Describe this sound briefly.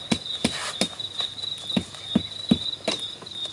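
Crickets trilling steadily at a high pitch, with sharp, irregular crackles and snaps from a campfire of dry branches.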